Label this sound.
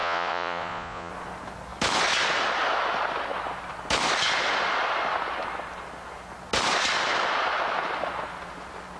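gunshot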